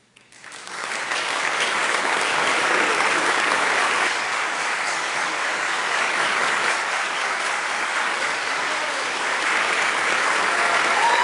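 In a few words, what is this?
applause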